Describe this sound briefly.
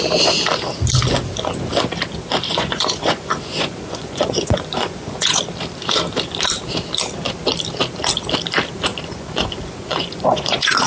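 Close-miked chewing and crunching of raw shrimp in chili marinade: irregular wet crunches and mouth sounds.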